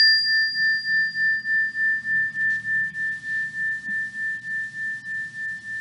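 A metal chime bar struck once with a mallet, ringing one clear high note that slowly fades. Its level pulses about three times a second, and a higher overtone dies away after a few seconds.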